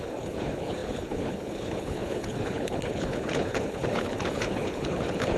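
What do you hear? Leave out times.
Wind rushing over the microphone of a camera on a road bike moving at speed, with tyre noise on tarmac.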